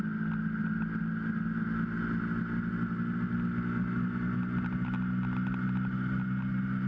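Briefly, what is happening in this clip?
KTM 125 Duke's single-cylinder four-stroke engine running steadily at cruising speed, heard from a camera mounted on the bike.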